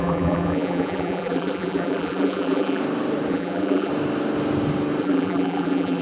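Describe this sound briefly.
Launch-pad machinery running with a steady drone and several steady humming tones, as the Soyuz rocket is raised upright on its erector.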